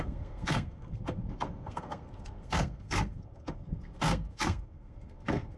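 A string of sharp, irregular knocks and clicks of hard tools and wood blocks being handled and set against each other, about eight or ten of them, over a low rumble.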